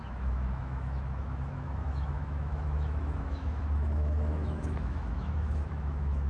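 City outdoor background: a steady low rumble of traffic, with an engine swelling and passing about three and a half seconds in, and faint short bird chirps.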